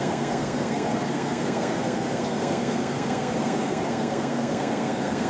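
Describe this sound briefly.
Roland Z602 light aircraft's piston engine and propeller droning steadily in flight, heard loud inside the cabin with a constant hum and rushing air noise.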